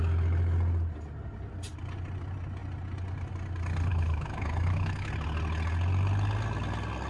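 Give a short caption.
Straight-piped, non-turbo Cummins NHC250 855 inline-six diesel in an AM General M813A1 5-ton truck running loud, its level swelling and easing several times.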